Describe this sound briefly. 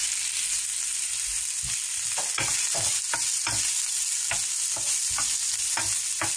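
Carrots stir-frying in a spoonful of oil in a pan: a steady sizzle.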